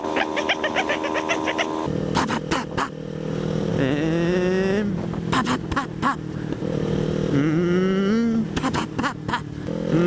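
Kawasaki Ninja 300's parallel-twin engine under way: a steady cruising note at first, then the note climbs three times, about four, seven and ten seconds in, as the rider accelerates. Frequent brief rushes of wind noise come in over it.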